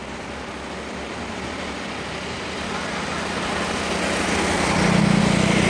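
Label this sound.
bus engine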